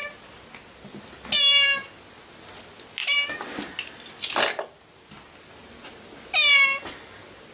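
Ginger tabby cat meowing: four short, high calls spaced about one to three seconds apart, each sliding slightly down in pitch, with a short, harsher, noisier sound about halfway through.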